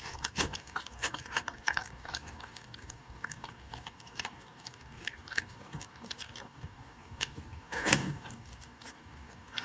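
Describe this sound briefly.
Boston Terrier puppy chewing raw beef and vegetables from a stainless steel bowl.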